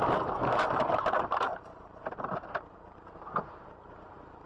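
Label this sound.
car horn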